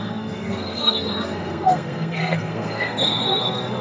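Wrestling shoes squeaking on the mat in two high-pitched squeals, about a second in and again near the end, over arena background voices and hum, with a couple of sharp thuds from the bout.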